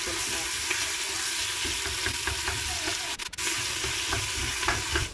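Sliced onion, potato and chicken sizzling steadily in hot oil in a stainless steel pot as they are sautéed, with a few light clicks near the end.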